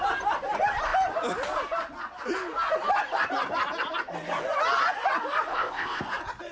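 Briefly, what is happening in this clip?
Several men laughing hard together, overlapping snickers and cackles.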